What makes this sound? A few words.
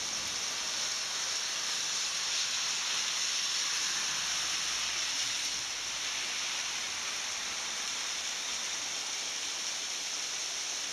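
rain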